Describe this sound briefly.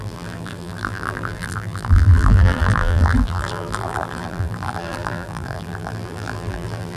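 Coffee being poured in a thin stream from a camp coffee pot into a wooden cup.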